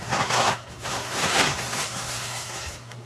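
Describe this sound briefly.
A bag crinkling and rustling in irregular bursts as it is opened and handled and fruit is taken out of it.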